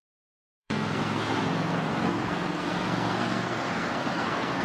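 Steady vehicle noise, a loud rushing sound with a low engine hum underneath, starting abruptly about a second in.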